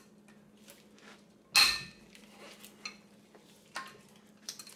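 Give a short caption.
Socket wrench working the 12-point 14 mm head bolts loose on a Subaru EJ25 cylinder head, by hand: scattered metallic clicks and clinks, some in quick runs. A faint steady hum sits underneath.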